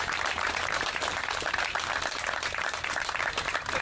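Crowd applauding: many hands clapping in a dense, irregular patter.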